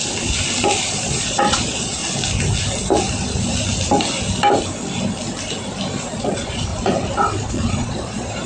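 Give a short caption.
Food sizzling in hot oil in a pan while a spatula clicks and scrapes against the pan as it is stirred.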